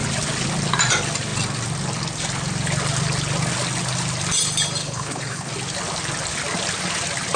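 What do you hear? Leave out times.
Dishes being washed by hand in basins of water: steady splashing and trickling, with occasional sharp clinks of bowls and pots knocking together.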